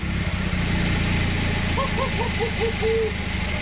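The Dodge pickup's swapped-in 2.3-litre Volvo four-cylinder engine idling steadily just after starting straight away on a new battery, after about two and a half months parked; it is idling perfectly. About two seconds in, a run of six short pitched notes sounds over the engine.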